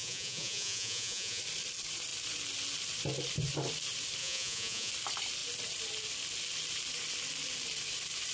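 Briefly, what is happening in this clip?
Pieces of fried chicken sizzling hard in hot oil with sautéed garlic, onion and ginger as they are stirred in the pot. The sizzle starts abruptly and holds steady, with a few knocks of the stirring utensil against the pot.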